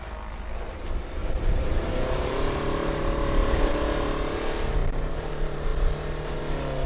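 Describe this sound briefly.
Suzuki Jimny 1.3's four-cylinder petrol engine revving up under load as it climbs through deep snow.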